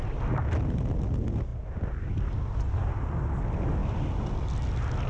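Wind buffeting an action camera's microphone while speed flying: a loud, steady low rumble of rushing air, with brief flutters over it.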